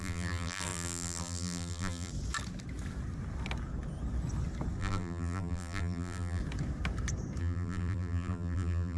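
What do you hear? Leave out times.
Spinning reel being cranked to retrieve a cast lure, its gears ticking and clicking.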